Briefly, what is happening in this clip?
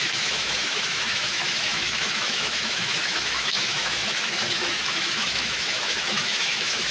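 Water-wall fountain: a thin sheet of water running down a stone wall and splashing into a shallow pool, a steady, even splashing with no pauses.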